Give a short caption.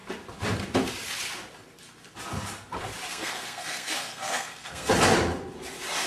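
Things being handled and put away: irregular rustling, clattering and a few knocks.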